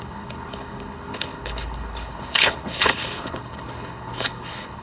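A page of a paperback book being handled and turned: light paper ticks and rustles, with two sharper paper flicks a little over halfway through.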